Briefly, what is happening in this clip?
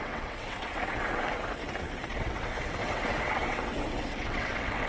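Wind gusting over the microphone.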